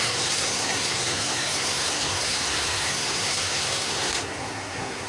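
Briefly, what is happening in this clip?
Vacuum cleaner running with a steady motor hum and hiss, broken by frequent clicks and crackles like debris being sucked up.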